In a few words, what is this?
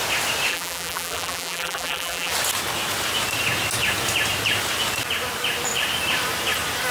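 insect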